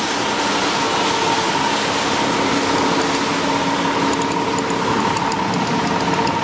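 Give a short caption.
2008 Seagrave Marauder II fire engine's diesel engine running steadily at idle inside the apparatus bay, a constant hum with a steady whine over it.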